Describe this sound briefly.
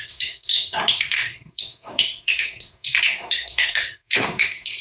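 Stainless-steel murukku press being handled and squeezed by hand, giving a faint run of quick, sharp metallic clicks and scrapes as the dough is pressed out.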